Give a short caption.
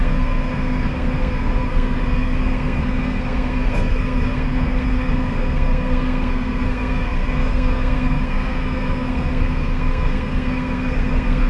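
Siemens Combino tram heard from inside the driver's cab: a steady electrical hum made of several fixed tones over an even low rumble, with a couple of faint clicks.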